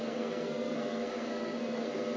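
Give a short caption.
Steady electrical mains hum from the powered-up test bench: one low tone with several fainter higher tones over a faint hiss, unchanging throughout.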